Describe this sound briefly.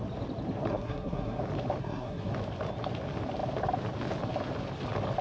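Bicycle riding along a paved road: steady tyre and wind noise on the microphone, with scattered small clicks and rattles.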